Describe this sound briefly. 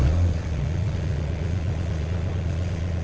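A compact loader's engine running steadily.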